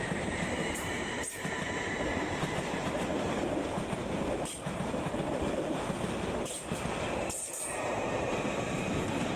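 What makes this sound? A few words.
train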